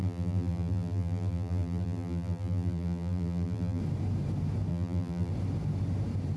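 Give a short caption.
Cabin noise inside an Avro RJ100 on approach with flaps extended: the steady drone of its four Lycoming LF507 turbofan engines and the airflow, with a strong low hum.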